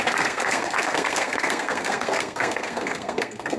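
Small audience applauding, a dense patter of hand claps that thins out and fades near the end.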